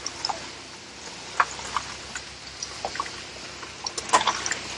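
Rain falling, single drops ticking irregularly against a surface over a faint steady hiss.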